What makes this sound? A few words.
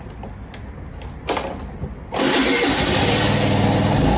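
scooter engine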